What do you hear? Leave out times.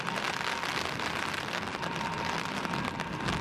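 Heavy rain hissing steadily, mixed with the jet engines of an IndiGo Airbus A320 running at takeoff power as it accelerates down a waterlogged runway toward rotation.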